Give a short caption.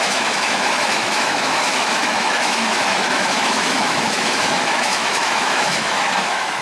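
Shatabdi Express passenger coaches passing close by at speed on the adjacent track: a loud, steady rushing noise with the wheels clacking over rail joints.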